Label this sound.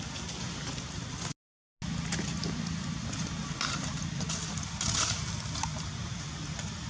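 background hum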